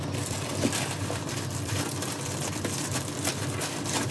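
Soft crinkling and rustling of paper wrapping as a sticker-sealed paper sleeve is opened and unfolded from around a handbag.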